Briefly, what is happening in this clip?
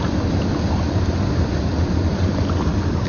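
Steady rush of water pouring over a small weir into a channel, under a low rumble of wind on the microphone. Faint splashes now and then come from a hooked rainbow trout thrashing at the surface.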